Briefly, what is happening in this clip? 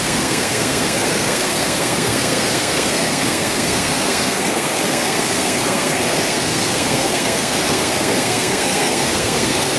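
Waterfall cascading into a plunge pool: a steady rush of falling water.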